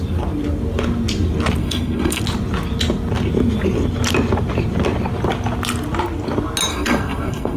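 Chewing and crunching of food up close, with scattered light clicks of chopsticks against dishes; two sharper clicks come about six and a half seconds in.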